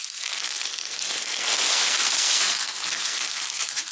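Large plastic bag of compost crinkling and rustling as it is grabbed and hauled upright, a dense continuous crinkle that swells around the middle.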